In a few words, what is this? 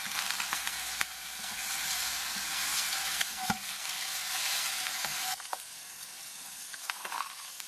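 frying pan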